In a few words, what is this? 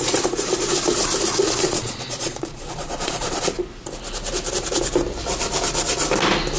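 toothbrush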